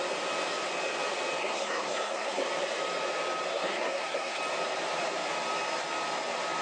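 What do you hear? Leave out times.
A fan-driven electric motor running steadily: a constant rush of air with a thin, steady whine, unchanging throughout.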